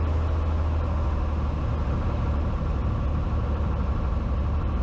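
Cessna 182T's six-cylinder Lycoming IO-540 engine and propeller running steadily on approach, a constant drone with a strong low hum.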